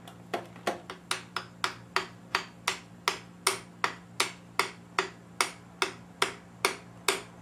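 Repeated light taps, about three a second, driving a piston down through a ring compressor into a cylinder bore of a Ford 302 V8 block. The piston is going in as the taps go on.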